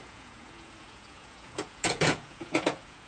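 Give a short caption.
Stir-fried anchovies with shishito peppers and yellow bell pepper sizzling steadily in a frying pan, with frequent sharp knocks and scrapes as a spatula stirs them against the pan.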